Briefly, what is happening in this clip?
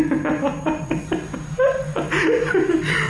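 A man chuckling and laughing to himself in short broken bursts, over a low steady hum.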